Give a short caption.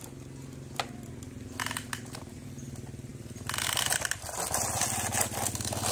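Plastic toy dump trucks pushed by hand over gritty dirt, their wheels and beds crunching and scraping, with loose soil tipping out of a truck bed. It comes in bursts.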